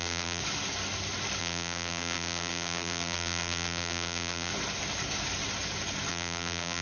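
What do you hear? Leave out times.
Prawns and colocasia-leaf paste sizzling steadily in oil in a kadai while being stirred with a wooden spatula, over a steady low hum.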